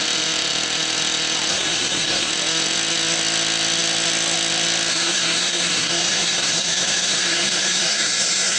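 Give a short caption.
Webra 50 two-stroke glow engine of a model coaxial-rotor helicopter running with a steady, whining note.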